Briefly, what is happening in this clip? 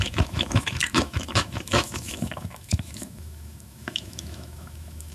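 Close-miked chewing of raw Chinese herring, with wet, crunchy bites and mouth clicks.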